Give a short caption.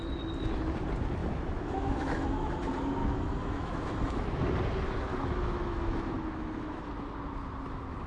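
Wind rush and road rumble from a Dualtron Thunder electric scooter riding at speed.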